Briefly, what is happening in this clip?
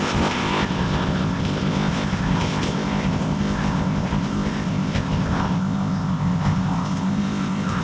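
Dirt-track street stock race car's V8 engine at racing speed, heard loud from inside the cockpit, with road and wind noise.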